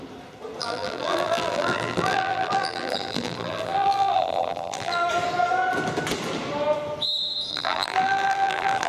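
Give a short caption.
Floorball game in an echoing sports hall: a steady patter of sharp clicks and knocks from sticks and the plastic ball, with players' shouts and calls throughout.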